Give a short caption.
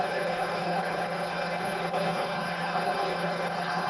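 A 1986 Cortini L300 CNC mill running steadily while an end mill cuts metal, giving an even hum with a high whine on top.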